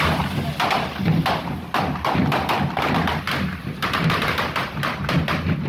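Correfoc fireworks going off: a rapid, irregular string of sharp firecracker bangs from the devils' spark-throwing carretilles, several a second, over low thuds.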